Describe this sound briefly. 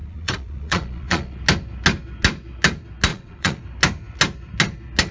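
A hammer striking a metal wedge being driven in at a VW T4 van's track rod end ball joint.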